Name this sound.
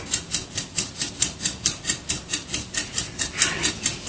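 ticking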